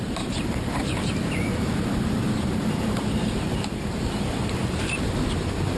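Steady low hum and rumble aboard a bass boat on calm water, with scattered light clicks and ticks.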